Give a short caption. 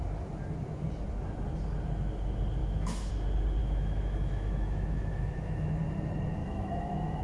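Bangkok MRT metro train running on an elevated track, heard from inside the carriage.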